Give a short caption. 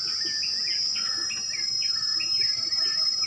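Insects and birds in riverside forest.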